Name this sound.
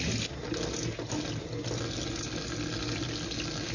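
water tap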